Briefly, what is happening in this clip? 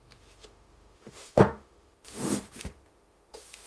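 Paper and cardboard packaging handled and opened by hand: scattered taps, clicks and short rustles.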